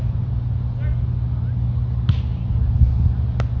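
Volleyball being struck during a sand game: a sharp slap about three and a half seconds in, and a softer one a little earlier, over a steady low rumble.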